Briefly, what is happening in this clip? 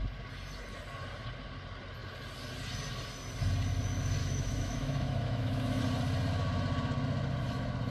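TasRail diesel-electric locomotives TR13 and DQ 2009 working hard up a grade with a log train, their engines growing steadily louder as they approach.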